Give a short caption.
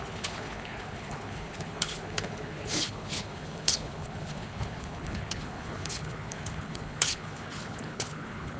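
Wood fire crackling, with irregular sharp pops scattered through, over a low steady hum.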